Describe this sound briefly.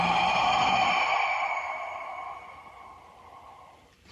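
A man in an ice bath lets out one long, loud sigh.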